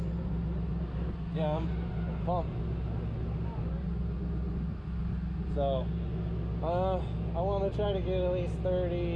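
Drift car's engine idling steadily, heard from inside the cabin, with a few short bits of voice over it.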